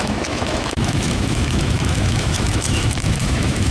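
Wood fire crackling under a grilling fish, with irregular sharp pops and snaps from the embers, a few of them louder.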